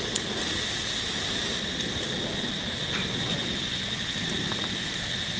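Insects chirring in the forest, a steady high-pitched drone with two unbroken pitches, over faint low background noise.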